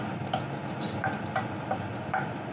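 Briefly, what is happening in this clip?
Wooden spatula tapping and scraping against a non-stick frying pan while stirring sliced onions and cherry tomatoes in oil: about a dozen short, irregular knocks over a steady low hiss of frying.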